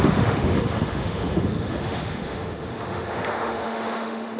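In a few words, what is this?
wind and skis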